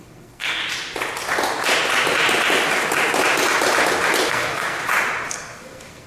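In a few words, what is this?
applause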